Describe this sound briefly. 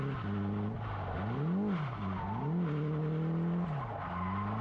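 A car driven hard on a tight course.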